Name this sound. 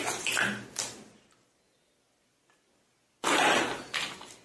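plastic toys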